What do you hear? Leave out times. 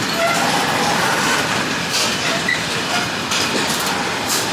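Autoballaster ballast hopper wagons rolling past, their wheels clicking over the rail joints in a steady clickety-clack, with a few brief wheel squeals.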